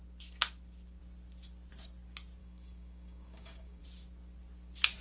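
Sheet of paper being handled and pressed flat on a cutting mat while a diagonal fold is lined up: faint rustles and a few sharp clicks, one about half a second in and two near the end, over a steady low hum.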